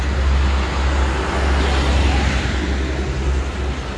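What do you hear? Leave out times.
Diesel engines of a line of farm tractors running as they drive past one after another.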